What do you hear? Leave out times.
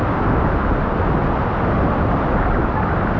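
Waterfall: a loud, steady rush of falling water.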